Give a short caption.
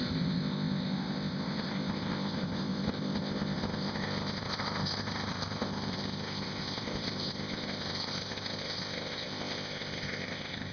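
A pack of racing go-karts running at speed, their small engines droning together steadily, a little louder early on and easing somewhat later as the pack moves around the track.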